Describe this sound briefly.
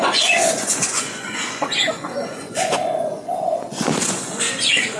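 Chickens clucking in runs of short repeated notes, with a few louder drawn-out calls.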